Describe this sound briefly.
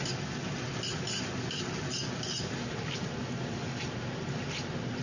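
Metal tongs and utensils clinking and scraping in a stainless steel frying pan as spaghetti is tossed to emulsify the oil and pasta water, over a steady low hum. Two sharp metallic knocks stand out.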